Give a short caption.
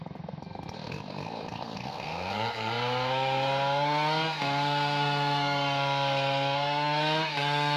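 Stihl 070 two-stroke chainsaw idling.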